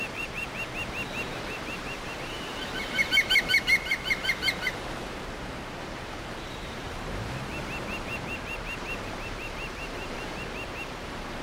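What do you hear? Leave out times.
Gulls calling over a steady background hiss.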